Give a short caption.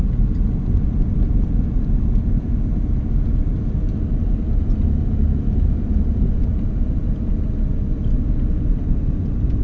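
Steady low rumble of a pickup truck driving at road speed, heard inside the cab: engine and tyre road noise.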